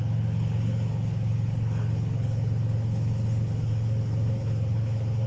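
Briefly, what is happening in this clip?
A machine running steadily at a constant speed, giving a loud, low, unchanging hum.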